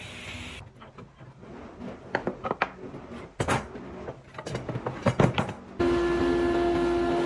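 Wooden boards and metal bar clamps knocking and clattering on a workbench as a panel is laid out. Then a wood thickness planer runs steadily without cutting, with a level hum and a held tone.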